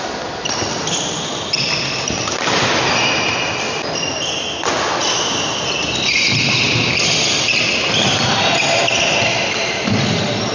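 Doubles badminton rally: racquets striking the shuttlecock several times, with sports shoes squeaking on the wooden court floor, in a large echoing sports hall.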